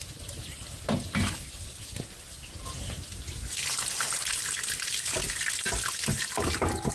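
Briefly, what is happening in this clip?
Water running and splashing, with scattered knocks and clatter of things being handled.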